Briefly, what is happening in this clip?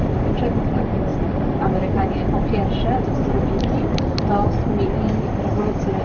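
Steady engine and road noise inside a lorry cab cruising at about 43 mph, with radio talk faintly underneath.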